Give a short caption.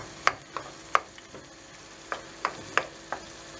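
Wooden spoon tapping and scraping against a frying pan, about ten sharp irregular knocks, as it is worked around eggs frying with sucuk to set the whites faster. A faint sizzle of the frying runs underneath.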